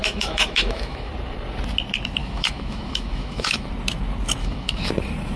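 Light clicks and taps of plastic toy kitchen pieces: a plastic toy knife cutting at a plastic toy corn cob in a plastic bowl. There is a quick run of clicks at the start, then single taps spaced out.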